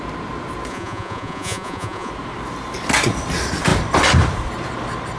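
A few sharp knocks and thumps in quick succession, starting about three seconds in, the last one the loudest and deepest, over a faint steady high tone.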